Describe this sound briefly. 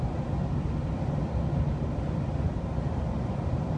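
Steady low road rumble inside a moving vehicle's cabin at highway speed: tyre, engine and wind noise with no sharp events.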